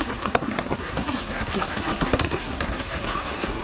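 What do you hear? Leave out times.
Mountain bike rolling fast down a rough, technical trail: a steady rush of tyre noise with the bike rattling and clattering, many sharp knocks as it hits bumps.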